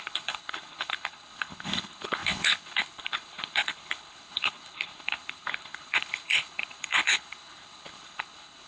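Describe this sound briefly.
A cat chewing a raw Cornish hen leg, crunching through the bone in irregular bites and clicks.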